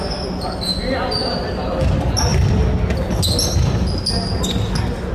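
Sneakers squeaking on a hardwood gym floor in short high-pitched chirps, with a few dull thumps of a ball bouncing on the floor in the middle, over background voices chattering in the gym.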